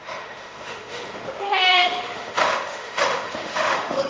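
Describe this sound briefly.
A horse's hooves beating at a canter on sand arena footing, soft irregular thuds.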